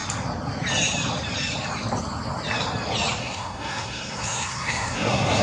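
Outdoor ambience: birds chirping in short, high, falling notes about once a second, over a steady background hiss.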